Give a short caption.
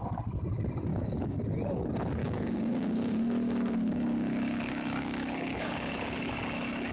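Four-wheeler engine running while driving.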